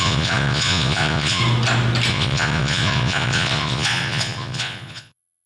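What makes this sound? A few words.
mechanism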